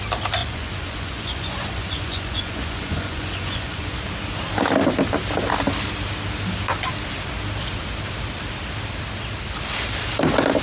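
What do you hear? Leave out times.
White PVC pipe fittings being handled and pushed together: scattered plastic clicks and knocks.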